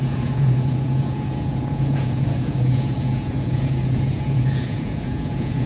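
Steady low hum of refrigerated meat display cases, with a faint higher tone above it.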